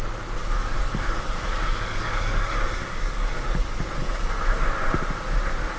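Wind buffeting the microphone of a handlebar-mounted camera while riding, an uneven low rumble that rises and falls, with a steady rush of air and road noise over it.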